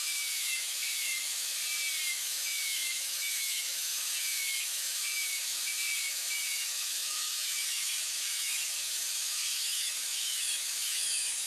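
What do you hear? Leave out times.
Small corded angle grinder with a sanding disc running steadily against the curved wooden face of a stair volute, a high whine with a scraping hiss, its pitch wavering up and down with each pass over the wood.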